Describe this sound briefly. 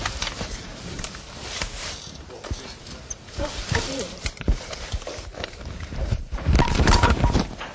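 Rustling, knocks and thumps of equipment being handled close to the microphone, with indistinct voices.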